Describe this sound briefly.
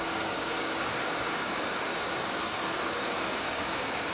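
Boeing 787 Dreamliner's jet engines running at low power during pushback.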